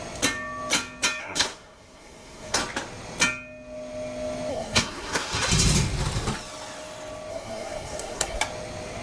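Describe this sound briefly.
Freshly built Chevrolet 350 small-block V8 with a solid-lifter cam, on an engine test stand.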